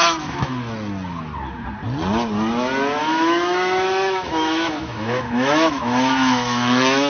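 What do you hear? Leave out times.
BMW E36 with a swapped S54 3.2-litre straight-six drifting, the engine revving up and dropping back over and over as it holds the slide, with the tyres squealing.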